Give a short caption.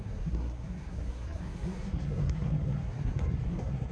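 Wind buffeting the microphone of a camera mounted on a racing bicycle moving at race speed, a steady deep rumble.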